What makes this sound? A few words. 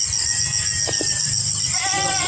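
rooster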